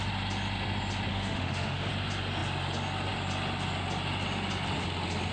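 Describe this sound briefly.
John Deere tractor's diesel engine running steadily under load as it pulls a rotary tiller through wet paddy soil, its pitch shifting slightly now and then.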